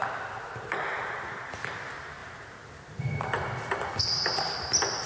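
Table tennis ball clicking sharply off the bat and table, a few scattered hits and then a quicker run of them, echoing in a large hall. Two thin steady high tones come in over the second half.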